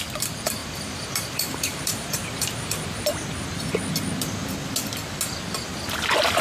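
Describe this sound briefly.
Pond water splashing and sloshing as fish are rinsed and cleaned by hand at the water's edge, with two louder bouts of splashing and frequent short clicks.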